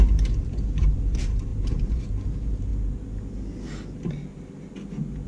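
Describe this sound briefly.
A small socket wrench and metal brake parts clicking and tapping irregularly as a rear disc brake caliper bolt is worked by hand.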